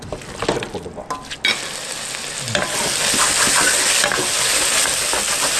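Chicken in green mint masala sizzling as it sautés in a stainless steel pressure cooker, with a wooden spatula stirring and knocking against the pot. The sizzle rises sharply a couple of seconds in and then stays loud and steady.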